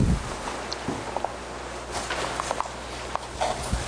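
Steady electrical hum and room noise in a lecture room, with one dull low thump just after the start and scattered light taps and clicks after it.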